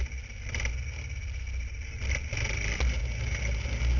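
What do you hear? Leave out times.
Vintage snowmobile's two-stroke engine running under way, with a heavy low rumble.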